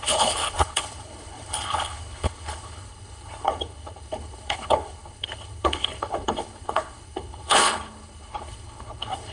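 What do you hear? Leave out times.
Irregular plastic clicks, taps and rustling from a switch wire harness being handled and fed through a motorcycle's plastic inner fairing.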